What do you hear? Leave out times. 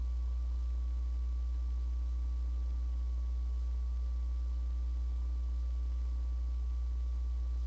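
Loud, steady low electrical hum with a thin high whine and a background hiss, unchanging throughout.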